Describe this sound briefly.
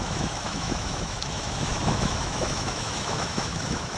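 Wind buffeting the microphone and water rushing and splashing past the hulls of a Taipan catamaran sailing at speed, a steady noise with no pauses.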